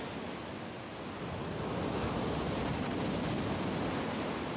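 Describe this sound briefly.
Small waves breaking and washing up a pebble beach.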